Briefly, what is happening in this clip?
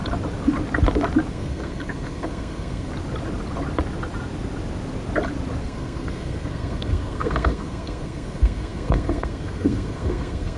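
A canoe being paddled through calm water.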